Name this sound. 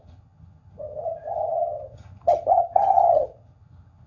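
dove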